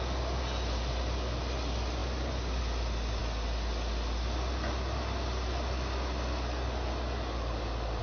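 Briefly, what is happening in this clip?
Hitachi hydraulic crawler excavator's diesel engine running steadily under working load as it digs and moves peat and debris.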